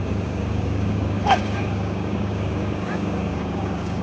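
A steady low hum, with one short shout of "ouais!" about one and a half seconds in.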